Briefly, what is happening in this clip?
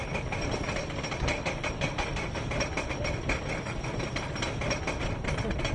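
Wooden roller coaster's lift-hill chain hauling the train up, with the anti-rollback dogs clacking over the ratchet in a fast, steady run of clicks.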